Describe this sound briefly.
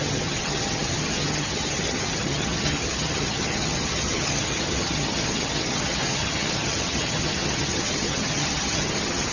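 Automatic carpet washing machine running, its rotating brush discs scrubbing a carpet.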